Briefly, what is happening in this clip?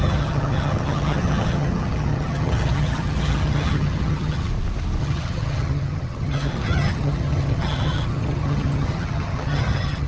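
Sportfishing boat under way: engines running with a steady loud rumble, mixed with rushing water and wind on the microphone. A few short high-pitched calls or squeals rise over it.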